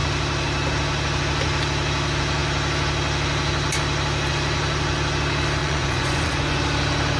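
Engine idling with a steady, even hum, and one sharp click about three and a half seconds in.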